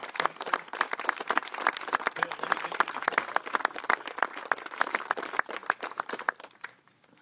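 A small crowd applauding: many hands clapping in a dense, uneven patter that dies away about six and a half seconds in.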